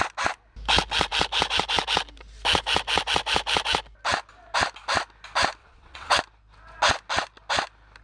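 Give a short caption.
Airsoft rifle firing at close range: strings of sharp shots.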